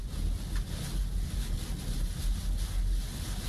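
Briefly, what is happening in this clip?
Heavy storm rain and wet-road noise heard inside a moving car: a steady loud rush with a deep rumble underneath.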